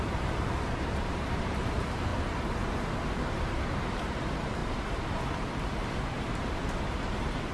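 Light rain and busy traffic on wet roads far below, heard from a rooftop, blending into a steady, even hiss, with a few faint drips of rain on concrete close by.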